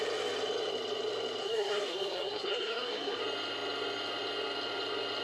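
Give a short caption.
1/16-scale RC Sherman tank running and driving on a hard floor: a steady mechanical hum with a repeating pulsed tone, and gear and track whirring and rattling that swell several times as it moves.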